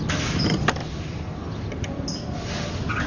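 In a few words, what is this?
dove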